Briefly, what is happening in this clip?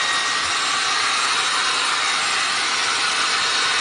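Small handheld hair dryer blowing steadily: an even rushing hiss with a faint high whine.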